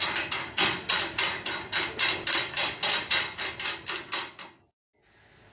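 Rapid, irregular metallic clicking, several clicks a second, as a nut is worked down onto a bolt on the aluminium mill frame. It cuts off suddenly near the end.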